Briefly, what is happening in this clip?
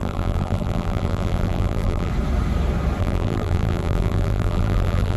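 Mercedes-Benz 1626 coach on the move: a steady rumble of engine and road noise.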